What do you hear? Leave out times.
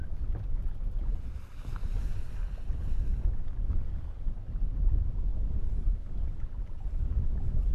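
Wind buffeting the microphone on an open yacht deck: a loud, uneven low rumble that rises and falls throughout.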